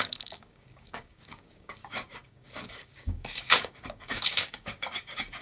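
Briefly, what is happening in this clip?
German shepherd scraping and tearing at wallpaper with its teeth.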